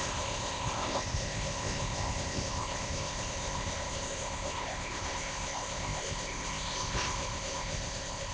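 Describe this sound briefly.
Sawmill band saw running with a steady tone.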